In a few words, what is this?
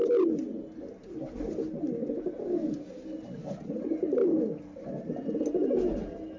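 pigeon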